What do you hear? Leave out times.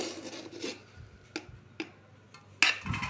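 Metal spoon scraping and clinking against a metal pot and steel plate while scooping out cooked biryani rice: a scrape, a couple of sharp clicks.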